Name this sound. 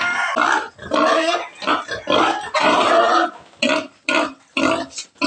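pig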